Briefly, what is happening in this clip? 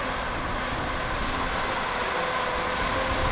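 Hyundai HX220AL excavator's diesel engine and hydraulics running steadily as it digs, a low rumble with a steady hum over it that swells and eases as the machine works.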